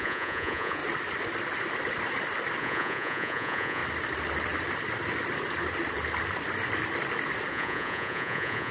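Shallow stream flowing steadily over snags and debris, a continuous even rush of water.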